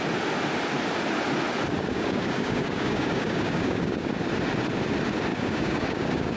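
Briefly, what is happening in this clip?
Surf from a hurricane swell breaking on the beach: a steady, dense rush of rolling whitewater.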